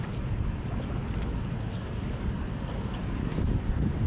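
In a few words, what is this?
wind noise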